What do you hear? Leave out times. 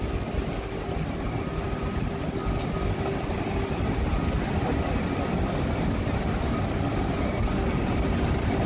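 City bus approaching along the street and passing close by.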